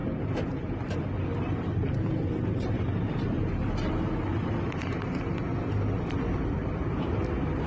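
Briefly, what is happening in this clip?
Vehicle driving over rough, broken pavement: a steady low road and engine rumble with frequent sharp knocks and rattles.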